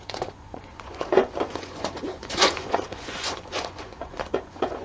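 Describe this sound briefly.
Paper being handled and shuffled by hand.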